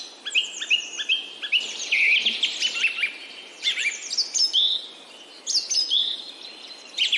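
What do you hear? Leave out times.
Several songbirds singing at once in a dense, continuous chorus of high chirps and quick downward-sweeping notes.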